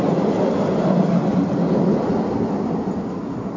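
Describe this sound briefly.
ÖBB class 1116 Taurus electric locomotive passing with a steady whine.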